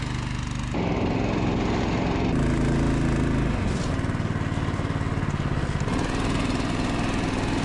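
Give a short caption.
Snow Dog motorized snow tow's small engine running under load as it pulls along a snowy trail, its pitch rising and falling with the throttle, with a few abrupt changes in pitch and level.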